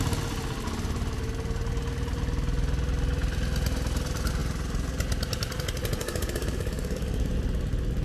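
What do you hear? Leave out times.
Small passenger ferry boat's engine running steadily, a constant low drone with a steady hum over it.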